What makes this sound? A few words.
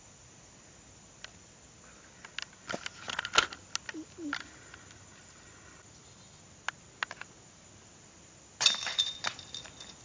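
disc golf basket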